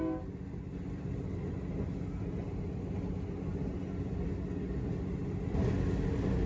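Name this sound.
train horn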